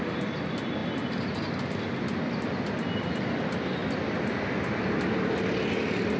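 Steady rush of main-road traffic noise, with a brief held tone at the start and a fainter one about five and a half seconds in.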